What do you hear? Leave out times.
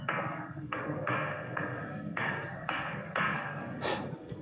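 Chalk on a chalkboard, drawing a diagram.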